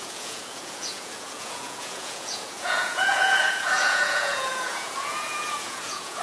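A rooster crowing: one long crow starting about two and a half seconds in and tailing off with falling glides, then a shorter crow near the end.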